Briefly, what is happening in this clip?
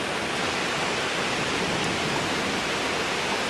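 Steady rain storm, a dense even hiss of rainfall.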